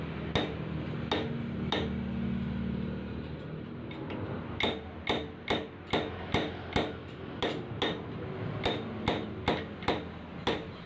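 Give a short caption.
Hammer striking metal in a steady run of sharp taps, working a ball bearing along a steel shaft mounted in a lathe.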